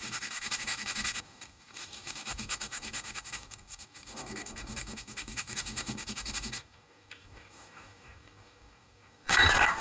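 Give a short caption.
Abrasive paper rubbing steadily back and forth over a small brass part.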